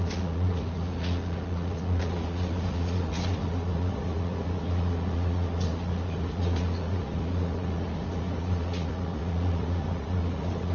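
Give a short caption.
Steady low mechanical hum.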